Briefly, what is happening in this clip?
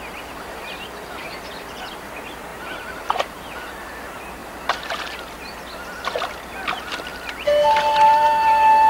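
A wolf howl.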